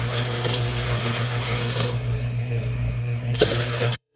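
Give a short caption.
Room-temperature water poured onto coarse-ground coffee in the paper-lined filter of a Toddy cold-brew maker, the first wetting of the grounds.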